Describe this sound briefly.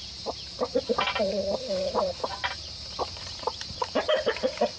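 Chickens clucking on and off.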